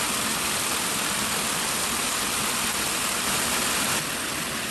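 Water pouring steadily over a small spillway weir, a continuous rushing, slightly softer about three and a half seconds in.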